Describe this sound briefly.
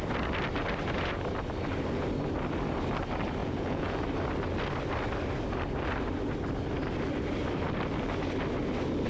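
Freight car rolling at speed: a steady rumble of steel wheels on rail with fine clattering, and wind buffeting the microphone.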